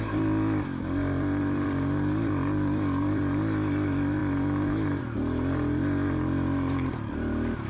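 Yamaha TTR125's single-cylinder four-stroke engine running under way at a steady throttle, its pitch easing off briefly about four and a half seconds in and again near the end.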